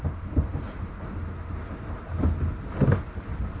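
Low steady background rumble on the microphone, with a few faint soft knocks.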